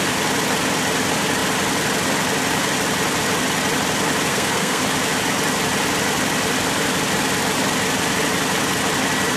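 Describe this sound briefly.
High-speed braiding machines running at full speed: a loud, steady mechanical din from the bobbin carriers circling the braiding deck, with a faint steady high whine.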